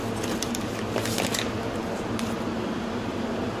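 Soft plastic mayonnaise pouches rustling and crinkling as a hand picks through them in a cardboard box: a cluster of rustles in the first second and a half, one more a little later. Under it, a steady hum of fans or air conditioning.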